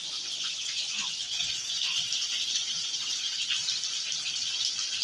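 Mutton curry sizzling in an open kadhai over a gas flame: a steady hiss with small crackles throughout.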